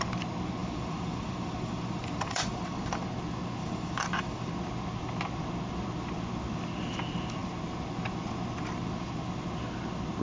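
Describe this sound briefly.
Handling of a Galoob Action Fleet Millennium Falcon toy: a few small plastic clicks and taps as its hinged hatches are worked and snapped shut.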